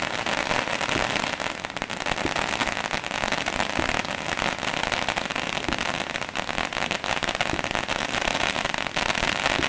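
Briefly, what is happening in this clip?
Firecrackers going off in a dense, continuous crackle of rapid bangs with no let-up. The recording is harsh and low in fidelity.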